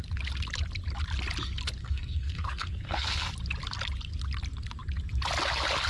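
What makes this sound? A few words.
water splashing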